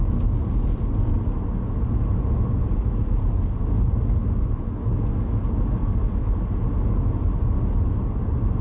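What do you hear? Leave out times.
Steady road noise inside a moving car: a low rumble of tyres and engine at cruising speed.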